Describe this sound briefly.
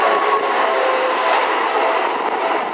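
Seibu 3000 series electric train arriving.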